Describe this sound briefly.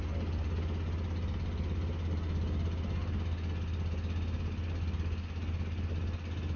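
A river boat's engine running steadily while under way, a constant low hum that does not change in pitch or level.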